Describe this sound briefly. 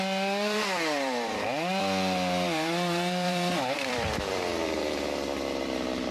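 Chainsaw running at full throttle, cutting through a large oak branch.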